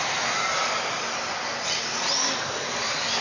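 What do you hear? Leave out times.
Several electric RC off-road buggies racing: high-pitched motor whines that rise and fall as the cars accelerate and brake, over a steady rush of drivetrain and tyre noise.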